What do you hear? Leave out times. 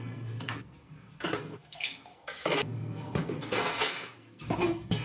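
Hand dishwashing at a stainless steel sink: ceramic mugs, plates and plastic ware clink and knock against each other and the basin, with water splashing, in quick irregular clatter.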